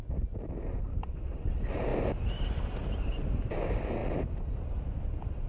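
Wind buffeting an action camera's microphone in flight under a tandem paraglider: a constant low rumble, with two brief louder gusts about two and four seconds in.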